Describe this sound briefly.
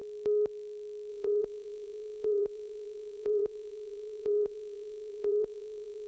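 Videotape countdown leader.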